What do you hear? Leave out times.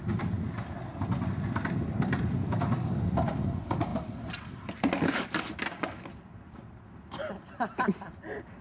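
Skateboard wheels rolling on asphalt with a steady low rumble and small clicks.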